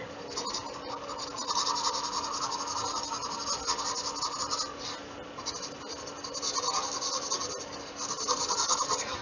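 HB graphite pencil shading on sketchbook paper: faint scratching strokes in stretches, with short pauses about five and a half seconds in and again a little before the end.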